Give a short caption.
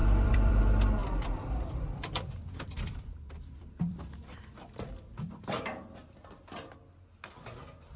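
Large diesel engine of heavy work equipment running steadily at idle.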